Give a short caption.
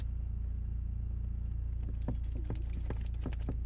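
Steady low rumble inside a moving car's cabin.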